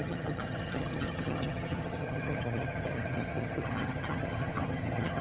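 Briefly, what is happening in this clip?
SDLG crawler excavator's diesel engine running steadily while it digs.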